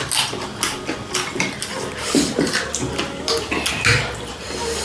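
Several people eating: chewing and lip-smacking, with spoons and forks clicking against ceramic plates and a sharper knock about four seconds in.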